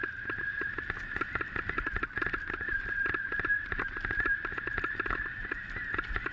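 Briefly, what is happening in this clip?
A bicycle rolls fast over a rough forest dirt trail while a dog pulls it, with continuous rattling and clattering over the bumps. A steady high whine runs underneath.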